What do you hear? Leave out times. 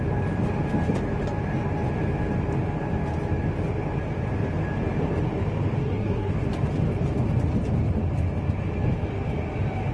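Steady running noise inside an InterCity 225's Mark 4 passenger coach at speed.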